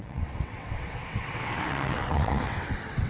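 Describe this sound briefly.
Aerial firework shells bursting.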